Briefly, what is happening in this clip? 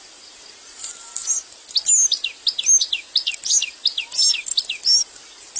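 Sooty-headed bulbul nestlings begging at the nest.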